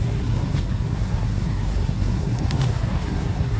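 Luggage wheels rolling over paving stones, a steady low rumble.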